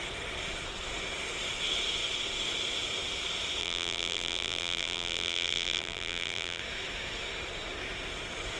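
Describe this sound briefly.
Wind rushing steadily over a skydiver's helmet-mounted camera and its microphone during the descent, a loud, even noise that swells slightly now and then.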